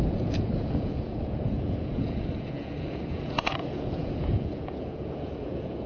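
Wind buffeting the microphone over surf washing against jetty rocks, a steady rumbling noise. A single sharp click about three and a half seconds in.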